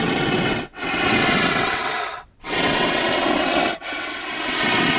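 An animal breathing heavily in a steady rhythm: four long hissing breaths, each about a second and a half, with brief pauses between them.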